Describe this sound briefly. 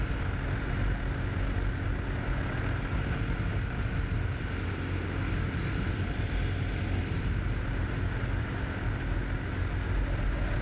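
Steady wind rushing and buffeting over the microphone at road speed, with the steady drone of an RPS Hawk 250's single-cylinder engine cruising at an even speed beneath it.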